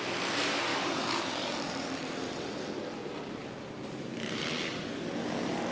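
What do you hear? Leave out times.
Flat-track racing motorcycles running hard around a short dirt oval, their engine notes rising and falling in pitch and swelling loud several times as bikes pass.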